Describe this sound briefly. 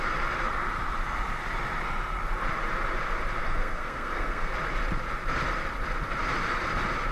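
Steady wind noise buffeting the microphone, with a low rumble from the moving ride along the road.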